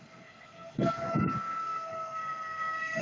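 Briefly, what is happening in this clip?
WDG3A diesel locomotive hauling a passenger train passes close by.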